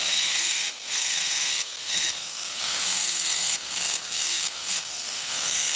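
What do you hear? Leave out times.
Handheld angle grinder grinding the edges of steel horseshoe pieces, with many brief breaks in the sound. It is bevelling the joints so the welds can penetrate.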